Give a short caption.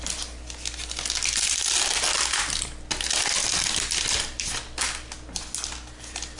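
Foil wrappers of Panini Mosaic Football hobby card packs being torn open and crinkled by hand.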